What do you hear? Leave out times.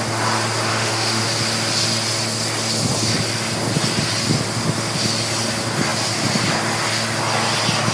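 High-pressure wash lance at a self-service car wash spraying water onto a bicycle, a dense hiss with spattering as the jet hits the frame and wheels, over a steady low hum.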